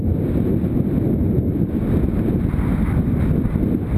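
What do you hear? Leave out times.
Motorcycle riding along a dirt track, heard as steady heavy wind buffeting on the camera's microphone over the running engine.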